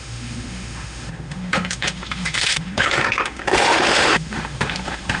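Ice cubes dropped into a glass of sparkling water, clinking against the glass. Single clinks start about one and a half seconds in, a dense clattering comes near the middle, and a few scattered clinks follow.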